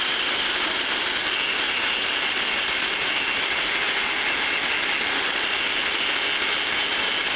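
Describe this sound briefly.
Electric angle grinder running with a steady high whine, its disc grinding down the aluminium weld over the oil drain bolt hole of a Honda Vario crankcase. This is the tidying of the fresh weld, and the pitch wavers slightly as the disc bites.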